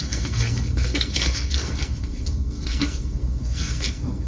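Paper wrapper being peeled and crinkled off a stick of butter, a run of irregular rustling and small tearing crackles.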